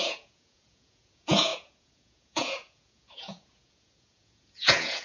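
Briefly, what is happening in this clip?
West Highland white terrier coughing.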